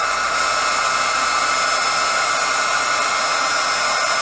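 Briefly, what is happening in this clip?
Handheld embossing heat gun running steadily, its fan blowing with a steady high whine as it melts embossing powder.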